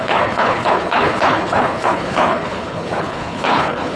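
Kitchen knife slicing an onion half on a chopping board: about eight quick, even strokes, roughly three a second, each knocking on the board, then a pause and one more cut near the end.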